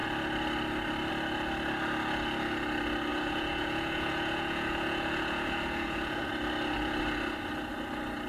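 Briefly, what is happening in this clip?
1996 Yamaha Kodiak ATV's single-cylinder four-stroke engine running steadily as the quad rides along.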